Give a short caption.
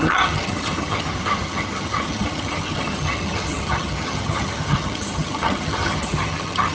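Border collie puppy vocalising while playing.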